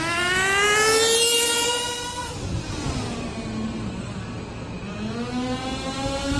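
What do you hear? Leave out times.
Traxxas T-Maxx's O.S. CV.15 two-stroke nitro engine idling.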